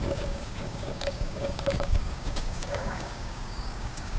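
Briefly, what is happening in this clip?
Footsteps and rustling through grass with handling noise on the microphone as the camera is carried along at close range.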